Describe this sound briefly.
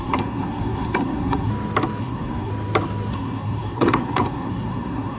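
Scattered sharp metallic clicks and taps from a hose clamp being tightened with a screwdriver onto a brass hose fitting.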